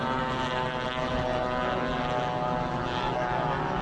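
Several radio-controlled model warbird planes' engines and propellers running together in the air, a steady layered drone of more than one engine at slightly different pitches.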